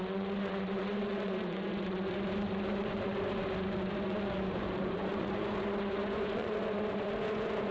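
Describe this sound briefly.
Electric motors and propellers of an FPV drone heard up close through its onboard camera's microphone: a loud, steady buzzing hum whose pitch wavers up and down with throttle.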